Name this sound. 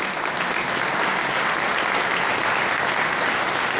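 applause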